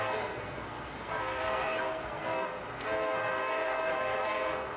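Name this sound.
train horn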